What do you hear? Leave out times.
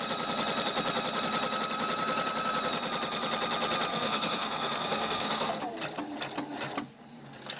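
Electric sewing machine sewing a straight seam at steady speed: a fast, even needle rhythm over a motor whine.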